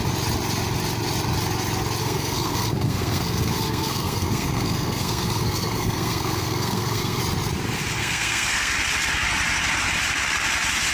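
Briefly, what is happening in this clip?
Small single-cylinder engine of a walk-behind corn cultivator running steadily.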